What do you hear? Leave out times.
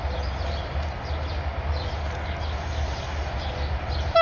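Diesel locomotive running with a steady low rumble and a steady hum. Faint quick high ticks sound throughout.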